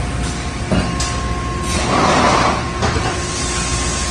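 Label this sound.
industrial machine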